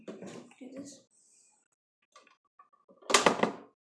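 A Pie Face toy's spring-loaded plastic hand snapping up with a sudden sharp clack near the end, slapping whipped cream into the player's face.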